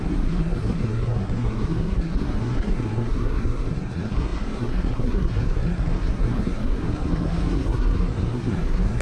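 Triumph Street Twin 900's parallel-twin engine running at a steady highway cruise, heard under heavy wind rush on the microphone. A single short click comes near the end.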